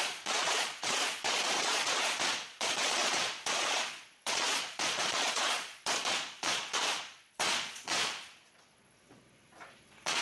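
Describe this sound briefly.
Several .22LR semi-automatic target pistols fired together by shooters on neighbouring firing points: dozens of sharp, overlapping shots in quick strings, each with a short echoing tail.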